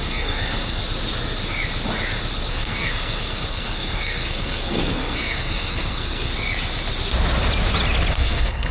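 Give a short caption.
Rural outdoor ambience.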